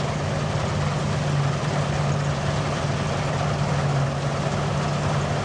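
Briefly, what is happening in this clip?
Massey Ferguson Cerea combine harvester running steadily while cutting and threshing barley: a constant low engine drone with the whirring rush of the header and threshing machinery.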